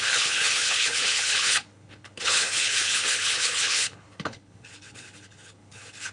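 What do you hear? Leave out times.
Hand sanding a balsa-wood tail fin with a sandpaper block, smoothing filler over a small hole: groups of quick back-and-forth strokes.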